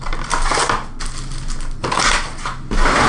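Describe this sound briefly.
Hands tearing open a cardboard blaster box of Upper Deck hockey cards and ripping and crinkling the card pack wrappers. Irregular rustling with a few sharp rips.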